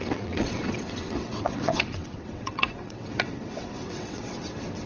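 Kitchen knife cutting and scraping through pineapple rind, with a few sharp clicks of the blade in the middle.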